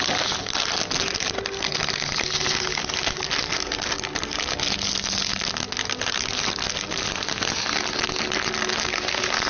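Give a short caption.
A paper sticker sheet and its backing paper crinkling and rustling as it is handled and peeled close to the microphone, full of small crackles.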